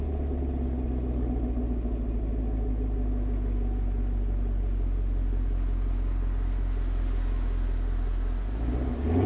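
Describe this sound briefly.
2018 Chevrolet Camaro SS's 6.2-litre LT1 V8 through its stock NPP dual-mode exhaust with the valves open in Track Mode.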